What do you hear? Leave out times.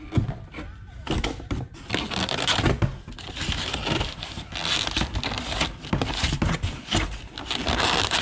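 Plastic takeaway containers with clear plastic lids being handled and shifted inside a cardboard box: crinkling plastic and scraping against cardboard in uneven bursts, with small clicks.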